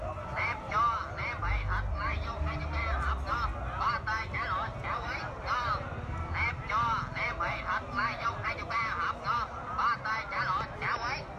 Speech > Solo speech
Nam sell food say 'Nem tro, nem huê thạch, lai vung 20 ngàn hộp, Ngon! Pa tê, chả lụa, chả huế, ngôn!'. Record use iPhone 7 Plus smart phone 2025.05.12 20:32
sell, nem, food, business